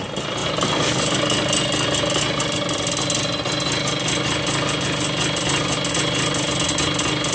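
TVS XL Heavy Duty moped's single-cylinder two-stroke engine running steadily with a fast knocking rattle. The knock comes from a damaged crankshaft and its jammed bearing, and the chattering from a seized, scored piston and barrel.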